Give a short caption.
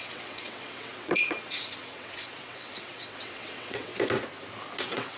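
Handling clatter and clicks on a homemade airsoft bomb prop.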